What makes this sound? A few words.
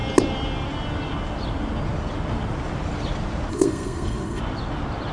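air rifle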